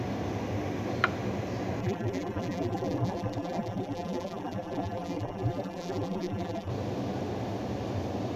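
Kitchen range hood fan running steadily over the grill, with two sharp clicks, one about a second in and one near the end.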